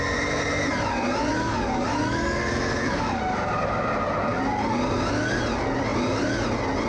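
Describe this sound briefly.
Nissan S15 Silvia drift car's Porsche V8 engine heard from inside the cockpit, revving up and down repeatedly through a drift run.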